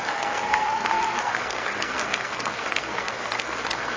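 Large audience applauding steadily, many hands clapping at once, with a thin high tone held for about a second and a half near the start.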